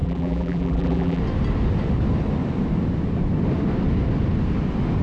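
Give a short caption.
Steady rushing of wind and sea, with wind buffeting the microphone.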